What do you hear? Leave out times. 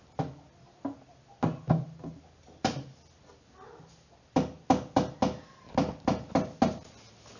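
Repeated sharp knocks of a hand tool on a hollow plywood box, each with a short boxy ring.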